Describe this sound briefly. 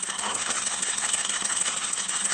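Gas-fired Mamod SP7 twin sleeve-valve model steam engine running steadily, with a fast, even beat over a constant hiss.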